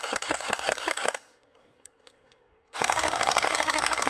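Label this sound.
airsoft gun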